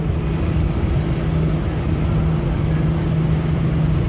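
Steady railway-station ambience: a constant low electric hum from Sydney Trains electric sets around the platforms, with a steady high whine above it.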